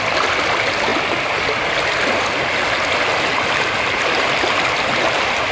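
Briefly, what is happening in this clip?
Floodwater flowing steadily over a grassy bank: a continuous hiss of running water.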